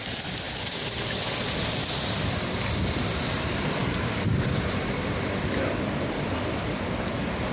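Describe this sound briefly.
Steady noise of road traffic at a busy roundabout, with wind rumbling on the microphone.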